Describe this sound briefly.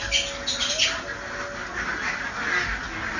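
Wet splashing and slapping of a scalded duck carcass being dipped and plucked in a pan of hot water, with irregular sharp wet clicks as feathers are pulled.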